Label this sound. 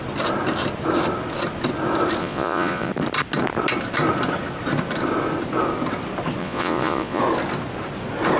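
ratchet wrench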